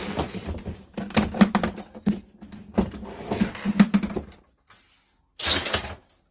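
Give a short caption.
Rummaging through boxes and packets of spare model parts: a string of knocks and thunks from things being moved and set down.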